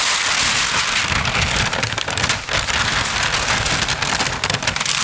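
A sheet of plastic lighting gel crinkling and rustling as it is unrolled and handled, a steady dense crackle.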